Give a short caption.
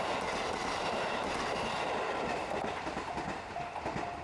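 JR East E531-series electric train passing at speed, its wheels clacking over the rail joints.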